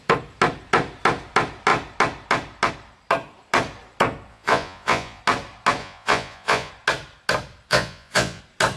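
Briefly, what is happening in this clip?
Claw hammer driving nails into thick wooden planks.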